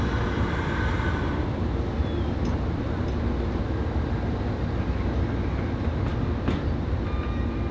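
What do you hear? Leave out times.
Amtrak Superliner train standing at the platform, giving a steady low rumble.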